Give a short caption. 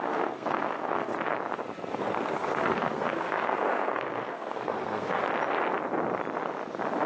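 Hitachi hydraulic excavators working under load, their diesel engines and hydraulics running while the bucket drops soil into a dump truck's steel bed, with frequent crunching and clattering of earth and clods.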